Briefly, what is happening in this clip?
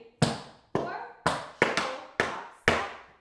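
Tap shoes' metal taps striking a wooden tap board.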